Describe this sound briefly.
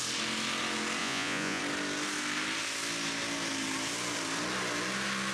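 Competition pulling tractor's engine running at high revs under load.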